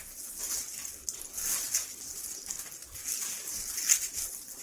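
Disposable plastic gloves crinkling against wet, salt-softened napa cabbage leaves as the leaves are spread apart and bent. The rustling is close and continuous, with many small crisp crackles. The salted leaves bend without snapping, the sign that the cabbage has been salted well.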